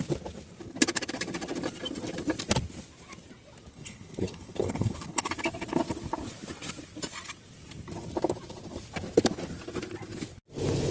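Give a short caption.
Small handling noises of wiring a car amplifier: scattered light clicks, scrapes and rustles as a screwdriver works the terminal screws and cables are moved.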